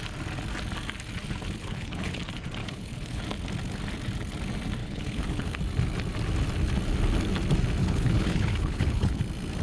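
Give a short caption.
Mountain bike riding fast down a dirt forest singletrack: knobby tyres rolling and the bike rattling, with short knocks over bumps and a steady low rumble of wind on the microphone.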